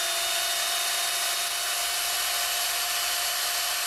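Electric pole chainsaw running with its chain spinning free, not cutting: a loud, steady motor whine at constant pitch. It is powered through an inverter from a 12-volt deep-cycle battery.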